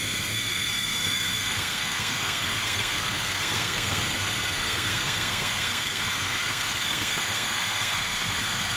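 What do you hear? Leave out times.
Radio-controlled helicopter's engine and rotor running steadily in flight, heard close up from the camera mounted on the helicopter: a steady high whine over a noisy drone.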